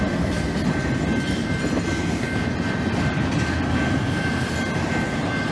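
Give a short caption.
Freight trains passing. First a loaded coal train rumbles by at a distance.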